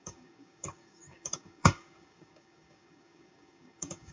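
Scattered clicks of a computer mouse, about eight in all, some in quick pairs, with a pause of about two seconds before the last few.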